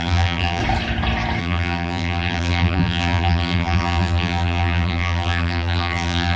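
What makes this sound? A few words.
cat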